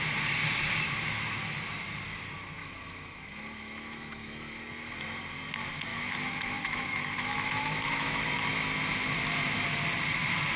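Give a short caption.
Can-Am Renegade 800 ATV's V-twin engine running under way at speed, its pitch rising and falling with the throttle.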